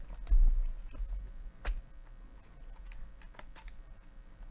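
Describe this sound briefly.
Clear plastic card sleeve crinkling and rustling as gloved hands slide trading cards out of it.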